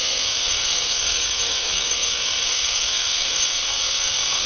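Dental high-speed handpiece running with a fine football-shaped diamond bur, a steady high hiss as the bur traces and contours the marginal ridge of a new composite filling.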